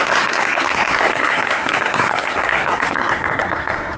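Audience applauding, dying away to a few last claps a little past four seconds in.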